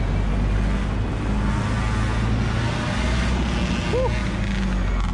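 A city bus's engine running close by in heavy street traffic: a loud, steady low drone with a faint whine above it.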